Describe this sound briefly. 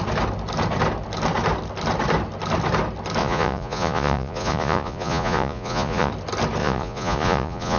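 Shoe sole-stitching machine sewing a new leather sole onto a shoe.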